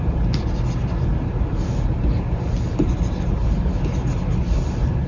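Stylus nib of a Wacom Cintiq 24 Pro pen display scratching across its screen in short drawing strokes, with a couple of light taps, over a low steady rumble.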